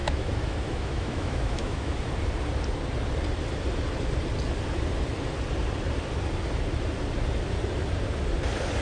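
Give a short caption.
Steady rush of river water over a weir and its rapids.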